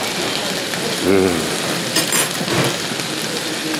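A man's short, closed-mouth "mm" while chewing a bite of steak, about a second in, over a faint steady hiss like food sizzling in a pan. There is one small click a little after the middle.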